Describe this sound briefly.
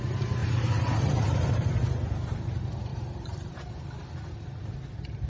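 Steel cleaver chopping small limes on a wooden cutting board: a few sharp chops.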